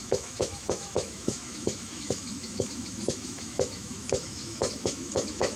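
A quick, uneven series of sharp knocks, about three or four a second, each with a short ring.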